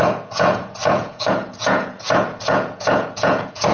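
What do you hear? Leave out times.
Chinese cleaver slicing celtuce stems on a wooden chopping board.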